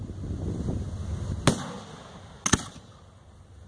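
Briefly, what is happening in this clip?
Aerial display firework shells going off.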